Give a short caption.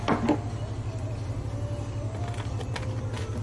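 Air fryer basket drawer pulled open with a sharp plastic clack.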